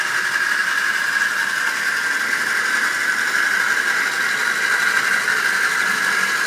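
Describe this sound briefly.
Model railway train running round the track.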